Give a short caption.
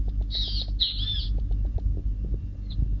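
A bird calling.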